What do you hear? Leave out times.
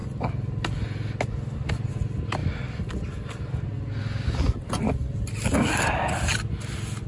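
Cotswold stone pieces knocking sharply as they are set on a mortar bed.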